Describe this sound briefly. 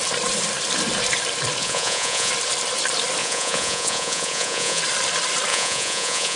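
Pork ribs sizzling in hot oil in a stainless-steel pressure cooker pot as they are browned, with a steady hiss and scattered small crackles. A spatula turns the pieces now and then.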